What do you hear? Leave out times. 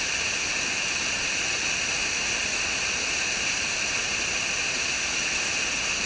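Waterfall pouring steadily: an even, unbroken rushing hiss, brightest in the upper-middle pitches.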